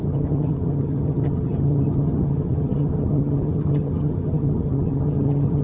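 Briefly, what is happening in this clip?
Steady low road and tyre rumble inside the cabin of an electric Tesla Cybertruck cruising at about 35 mph.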